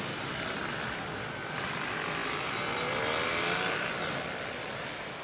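Steady urban background noise, a broad rumble and hiss like traffic, with faint high whining tones and a faint rising whine in the middle.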